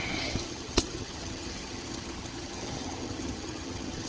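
Rain falling steadily, with a single sharp tap about a second in.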